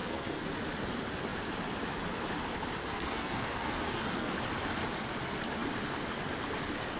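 A fast-flowing river rushing, a steady wash of running water.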